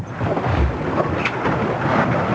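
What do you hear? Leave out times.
Wind rushing over the microphone on an open boat at sea: a steady noise with low rumbling buffets now and then, over the wash of the sea.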